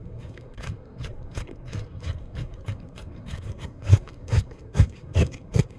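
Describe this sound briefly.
A knife scraping the scales off a whole carp on a wooden cutting board.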